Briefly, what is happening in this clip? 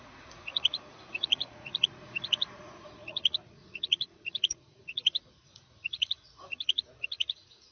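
Goldfinch mule (goldfinch hybrid) giving short, sharp, high chirps in quick groups of three or four.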